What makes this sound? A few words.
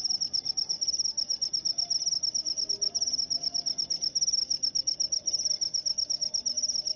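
cricket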